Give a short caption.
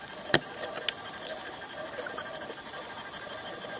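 Underwater sound over a coral reef, picked up by a camera in a housing: a steady hiss with a faint steady hum.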